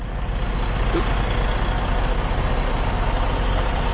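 Tractor-trailer's diesel engine running at low speed as the truck reverses slowly, a steady rumble heard from beside the cab.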